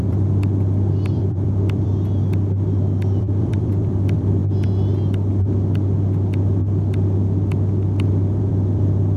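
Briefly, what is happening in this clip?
Cabin drone of an ATR 72 turboprop in flight: the engine and propeller make a deep, steady hum over a constant rumble, unchanging throughout.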